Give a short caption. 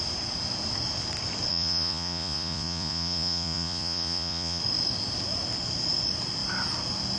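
Crickets chirping in a steady high trill.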